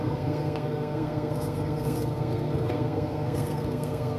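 Steady low hum with a few faint, soft handling sounds as squares of raw chicken-mince nugget mixture are lifted and set down on a plastic cutting board.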